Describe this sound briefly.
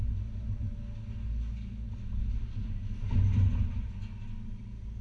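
Hitachi ZX280 excavator's diesel engine and hydraulics running steadily, heard from inside the cab as the machine swings.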